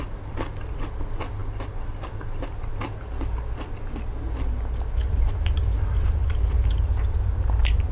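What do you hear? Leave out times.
Close-miked chewing and biting of a mouthful of rice and stir-fried water spinach, with many small crunchy, wet clicks, over a low steady hum.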